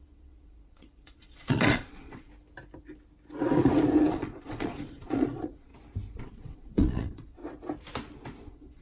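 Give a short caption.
Sparse sharp clicks and taps of small hand tools and components on a workbench as a capacitor lead is cut to length with cutters and soldered onto a potentiometer casing, over a faint steady hum.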